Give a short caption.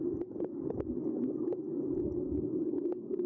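Muffled underwater sound picked up through a camera's waterproof housing: a steady low hum with scattered sharp clicks and occasional low rumbles.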